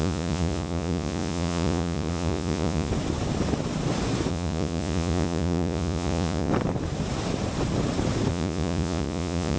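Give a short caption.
Steady rumble of wind and tyre noise from a car driving at freeway speed, with wind buffeting the microphone.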